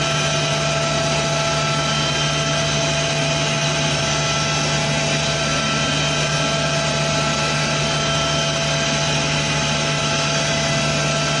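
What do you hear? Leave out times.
Okuma MU-500 five-axis vertical machining center milling a metal ring-shaped part with an end mill. The spindle and cutting give a steady whine with several held tones over a steady mechanical noise.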